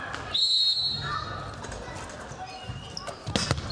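Handball bouncing on a hard indoor court, a few sharp thuds close together near the end, heard in a large hall. A brief high-pitched tone sounds about half a second in.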